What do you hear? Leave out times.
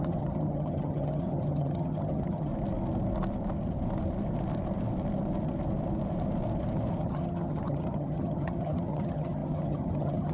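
Steady wind rumble on the microphone of a gravel bike riding along a packed gravel trail, mixed with the tyres' rolling noise and scattered small knocks and clicks from bumps in the surface.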